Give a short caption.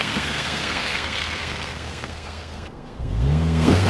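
Suzuki SX4 1.6 VVT four-cylinder petrol engine pulling the car through wet mud in 4x4 lock mode, its tyres spinning and throwing up mud with a steady hissing spray.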